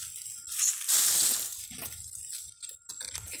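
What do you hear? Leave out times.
Dry leaves, grass and twigs rustling and crunching as something moves through brush, in a few loud bursts.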